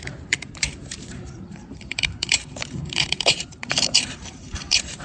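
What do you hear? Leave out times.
A knife blade scraping and shaving a dry, crumbly bar in runs of short, sharp scratchy strokes.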